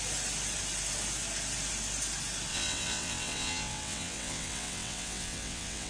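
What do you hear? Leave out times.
Automatic transformer soldering machine running.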